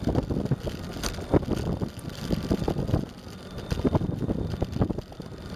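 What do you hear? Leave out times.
Eglide 42 electric skateboard rolling along asphalt: a steady rumble of the wheels over the pavement with frequent small knocks, a faint whine that wavers in pitch as the speed changes, and wind on the microphone.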